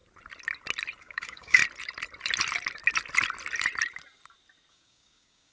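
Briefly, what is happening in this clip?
Scuba diver exhaling through the regulator underwater.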